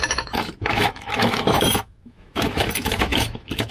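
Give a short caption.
Small metal parts (bushes, washers, spacers) clinking and rattling against each other as a gloved hand rummages through a box of them.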